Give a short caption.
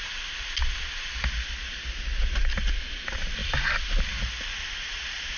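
Ice axe picks striking into waterfall ice, with crampons kicking: a few sharp impacts.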